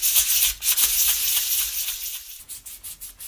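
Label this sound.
sandpaper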